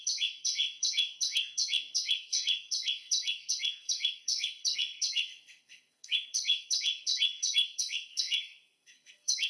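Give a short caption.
Prenjak lumut (tailorbird) singing.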